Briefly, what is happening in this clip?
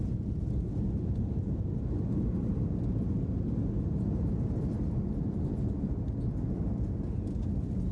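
Cabin noise of an Airbus A340-600 slowing on the runway after touchdown, its spoilers raised: a loud, steady rumble from the engines and the rolling wheels.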